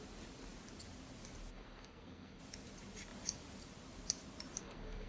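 Metal knitting needles clicking together as stitches are knitted in cotton yarn: about ten faint, irregular clicks, one louder a little past four seconds in, against near silence.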